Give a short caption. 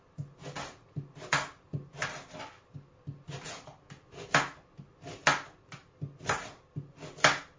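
Kitchen knife chopping a carrot on a plastic chopping board.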